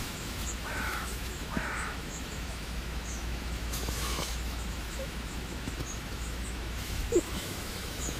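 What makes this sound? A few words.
birds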